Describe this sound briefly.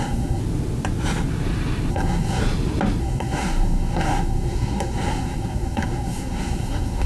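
Scattered, irregular clicks and taps of a computer mouse and keyboard at a desk.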